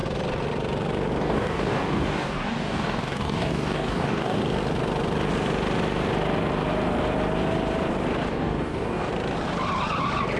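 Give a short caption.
Onboard sound of a go-kart lapping a tight track: the motor runs steadily, its pitch rising and falling with speed through the corners.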